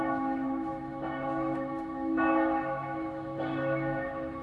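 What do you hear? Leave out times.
Church bells ringing in a continuous peal.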